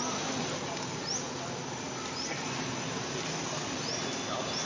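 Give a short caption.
Steady high-pitched drone of insects.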